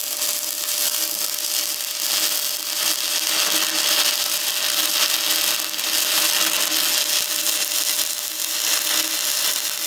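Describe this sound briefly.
A steady electrical whine.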